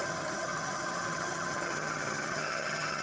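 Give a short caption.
Small benchtop lathe running steadily at full speed while the cutter takes light passes, turning a cue's ferrule and tip down to the shaft diameter.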